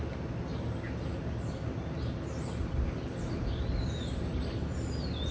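Birds chirping in the background: a run of high, quick, sweeping calls in the second half, over a steady low outdoor hum.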